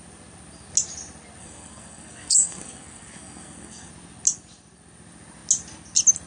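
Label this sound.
flowerpecker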